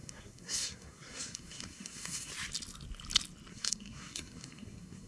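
A person chewing a mouthful of vegetable rice close to the microphone, with irregular short wet mouth clicks.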